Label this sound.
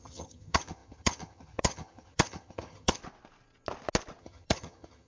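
pistol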